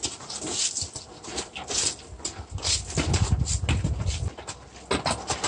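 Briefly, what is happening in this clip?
A mule moving about restlessly on gravel beside a horse trailer: irregular scuffs and knocks from its hooves and the handling of the lead rope.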